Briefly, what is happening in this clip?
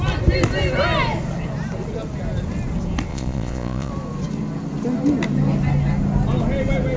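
Voices calling out across a youth baseball field.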